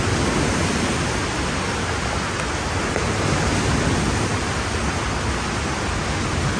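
Steady, even rushing noise, with one sharp click about two and a half seconds in.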